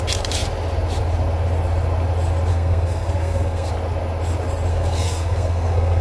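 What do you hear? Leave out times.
Graphite pencil scratching lightly across watercolour paper in a few short sketching strokes, over a steady low hum.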